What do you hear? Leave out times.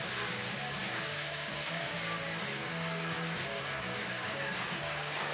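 320-grit wet/dry sandpaper on a flexible hand block rubbed back and forth over the primed steel bed side of a 2003 Ford F150, wet sanding the primer smooth. The quick strokes run on steadily.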